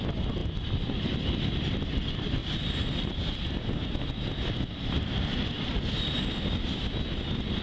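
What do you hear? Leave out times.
Steam-hauled heritage train running steadily along the line, heard from an open carriage window right behind the tender: a loud, unbroken rush of running-train noise and wind buffeting the microphone.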